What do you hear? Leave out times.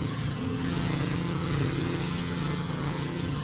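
Off-road buggy's small engine running while driven, its pitch rising and falling again and again as the throttle is opened and eased off.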